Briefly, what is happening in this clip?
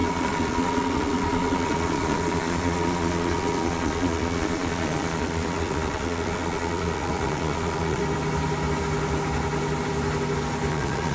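Apollo SRF 450 slitter rewinder running, its drives and rollers giving a steady mechanical whine made of several held tones.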